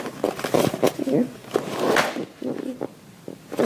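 A hockey chest protector being handled, with light rustling and one sharp click a little over two seconds in.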